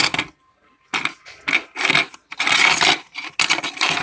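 A bare mobile-phone circuit board being handled and turned over on a wooden bench, giving about six short bursts of knocking and scraping noise.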